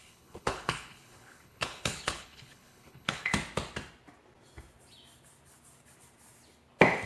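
Hands pressing and patting a ball of leftover biscuit dough on a work surface: short clusters of slaps and knocks, with one louder thump near the end.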